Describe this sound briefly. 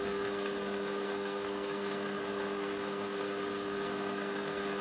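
Metal lathe running at speed: a steady hum of several held tones over a whirr.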